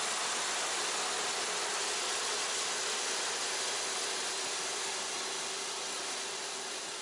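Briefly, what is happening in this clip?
Kubota ER470 rice combine harvester running at work.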